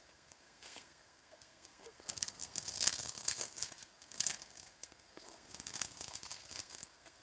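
Baseball card pack's foil wrapper being torn open and crinkled by hand, in two spells of crackly rustling a couple of seconds each, with a light click just after the start.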